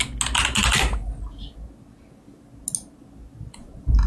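Typing on a computer keyboard: a quick run of keystrokes in the first second or so, then two single clicks near the end.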